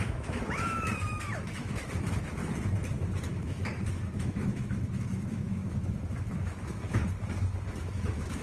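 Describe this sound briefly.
Steady low rumble and clatter of a wooden roller coaster train running on its track.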